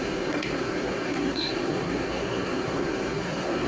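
Steady faint hiss and hum of a MacBook Pro Retina running hot under a full load, its cooling fans spinning. Two light clicks and a brief high beep within the first two seconds come from an infrared thermometer being triggered as it is aimed at the laptop's underside.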